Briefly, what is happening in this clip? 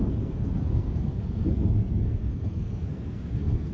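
Thunderstorm: rain falling steadily under long, low rolls of thunder.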